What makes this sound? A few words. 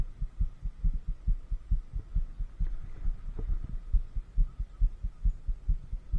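microphone rumble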